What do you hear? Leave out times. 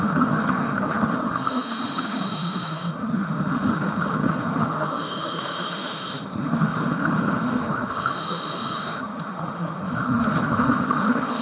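Scuba diver breathing through a regulator underwater.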